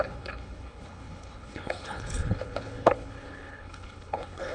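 Small plastic clicks and scrapes from a Rover SD1 hazard warning switch being prised apart by hand, with one sharper click about three seconds in, over a steady low rumble.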